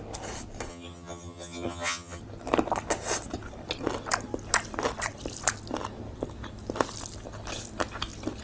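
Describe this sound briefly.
Close-up eating sounds of chicken leg curry and rice eaten by hand: biting and chewing, heard as an irregular run of small clicks and crackles. A steady low hum runs underneath.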